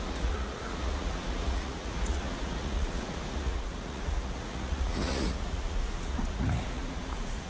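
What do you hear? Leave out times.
Steady rushing of a river and waterfall in a ravine, with wind buffeting the microphone in low gusts.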